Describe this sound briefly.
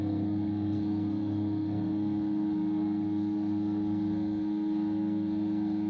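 Live doom metal band's distorted electric guitars and bass holding a loud droning chord.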